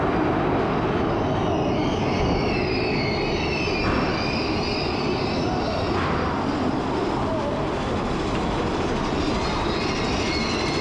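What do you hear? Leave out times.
Mine-train roller coaster train running along its track, heard from a seat on board: a steady rumble and rattle of the cars.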